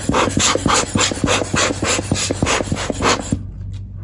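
Hand-squeezed rubber air blower puffing air in quick repeated bursts, about five a second, to blow dust off a camera's image sensor through the open lens mount. The puffs stop shortly before the end.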